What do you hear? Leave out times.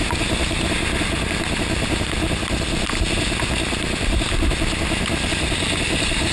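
Mountain bike riding on rain-soaked asphalt: a steady hiss of wet tyres and road spray.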